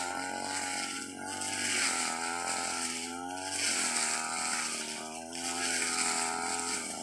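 Stihl backpack brush cutter's two-stroke engine running hard while cutting fern and grass. Its pitch and loudness rise and fall about every two seconds as it cuts.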